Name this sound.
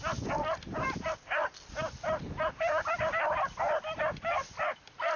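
beagle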